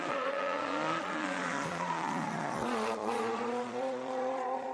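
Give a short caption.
Historic rally cars at full throttle on a stage. The engine pitch climbs and drops with gear changes in two loud runs.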